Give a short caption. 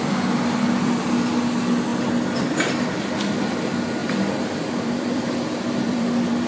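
Steady mechanical hum over a hiss.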